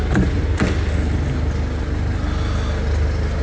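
Two sharp clicks about half a second apart as the car's front door handle and latch are worked and the door is opened, over a steady low hum.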